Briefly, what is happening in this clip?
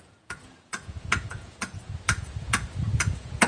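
A large blade shaving a wooden knife handle in quick short strokes.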